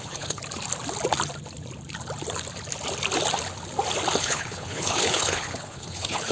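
Small lake waves lapping and trickling among shoreline rocks, coming in gentle swells with small splashes and clicks.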